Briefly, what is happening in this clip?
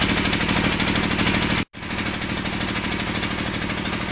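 Engine of a small wooden boat running steadily under way, one even drone.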